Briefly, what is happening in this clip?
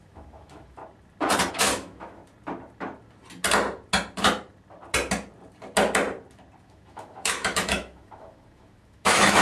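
High-voltage arc from a microwave oven transformer burning across an alarm clock's circuit board, buzzing and crackling in irregular bursts.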